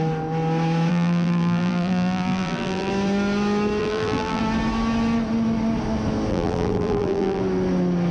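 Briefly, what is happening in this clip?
1991 Honda Civic EF hatchback's D16 four-cylinder engine at racing speed, heard from inside the stripped cabin, its pitch climbing slowly under power.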